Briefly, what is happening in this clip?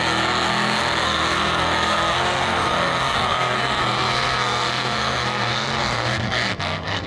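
Open-exhaust Ford mud truck engine revving hard as the truck churns through deep mud on bogger tyres.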